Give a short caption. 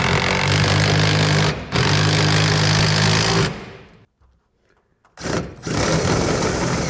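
Cordless power driver driving two 1/4-inch lag screws into the wall to tighten a lumber-rack bracket.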